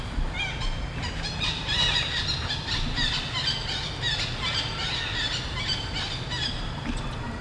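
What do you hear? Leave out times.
Many short, high chirping calls, each falling in pitch, in quick overlapping succession, over a low steady rumble.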